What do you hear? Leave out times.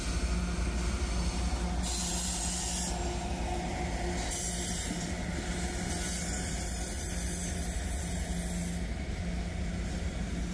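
Freight train passing close by. The lead CSX diesel locomotives rumble as they approach and go past.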